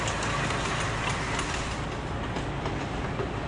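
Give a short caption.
Miniature steam train running steadily along its track, heard from a riding car: a continuous rumble of wheels on rail with light clicks over the rail joints.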